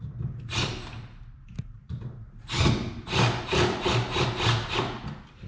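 Hand-tool work on a furnace cabinet: one scraping stroke about a second in, then a run of about seven even scraping, rubbing strokes, roughly three a second, over a low steady hum.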